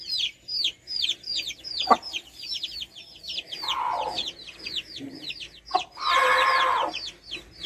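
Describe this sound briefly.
Chickens calling in a cage: several loud clucks and squawks.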